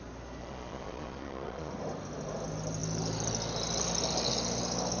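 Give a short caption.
Jet fighter flying overhead, its engine roar growing steadily louder as it approaches.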